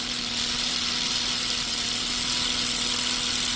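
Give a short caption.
Engine of an old crawler bulldozer running steadily under load while it pushes snow with its blade.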